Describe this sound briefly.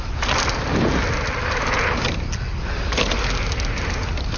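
Wind buffeting the microphone over the rolling, rattling noise of a mountain bike riding down a dirt trail, with short knocks from bumps throughout.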